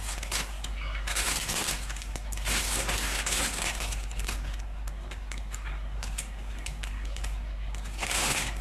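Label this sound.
plastic bag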